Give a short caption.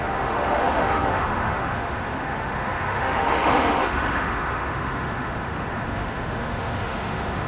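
Road traffic.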